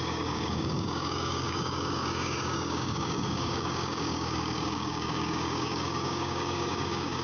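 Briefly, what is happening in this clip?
Tractor's diesel engine running steadily under load as it drags its tillage implement through a flooded rice field to puddle the soil, growing gradually louder as it approaches.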